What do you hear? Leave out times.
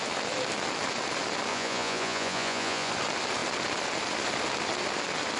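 Heavy rain falling steadily onto a flooded street, an even dense hiss.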